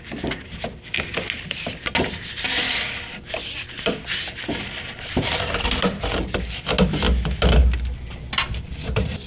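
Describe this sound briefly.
Thick charging cables being fed through the truck's old diesel filler passage.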